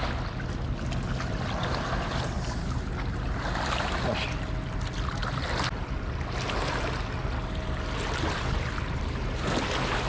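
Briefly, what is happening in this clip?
Wind buffeting the microphone over a steady rush of moving water.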